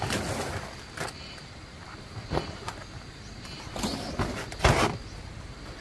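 Large cut banana leaves rustling and swishing as they are picked up and laid on the ground, in several short bursts, the loudest about four and a half seconds in. A faint steady high insect drone runs underneath.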